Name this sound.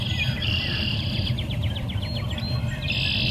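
songbird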